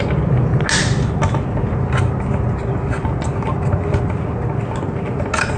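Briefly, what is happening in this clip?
Scattered light clicks and knocks from hands handling a Legends Cowboy lever-action CO2 air rifle's wooden stock and its screw-on buttplate. The buttplate has been taken off to reach the CO2 cylinder compartment. A steady low hum runs underneath.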